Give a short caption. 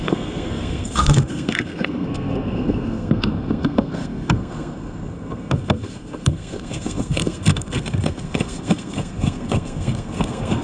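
Phillips screwdriver unscrewing the terminal screws of a motorcycle battery: scattered small metallic clicks and scrapes of the tool on the screw heads, with gloved handling noise.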